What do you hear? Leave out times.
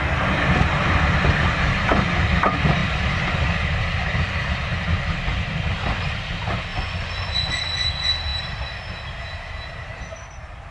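Metropolitan Railway steam tank engine No. 1 and its train of coaches rolling close past, with a steady rumble and clatter of wheels on the rails.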